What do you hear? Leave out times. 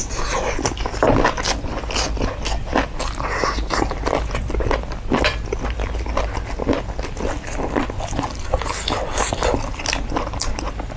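Close-miked eating: a person biting and chewing chicken curry and fried rice with an open mouth, a dense run of short irregular clicks.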